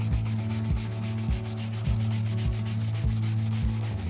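A bristle brush rubbed briskly back and forth over a leather wallet, a quick, even run of scratchy strokes, about ten a second, over a steady low hum. The brushing works neatsfoot oil deep into the leather.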